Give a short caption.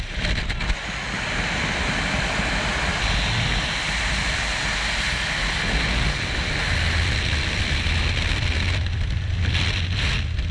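Loud, steady rush of freefall wind blasting over a skydiving camera's microphone. Several times it dips out for a moment.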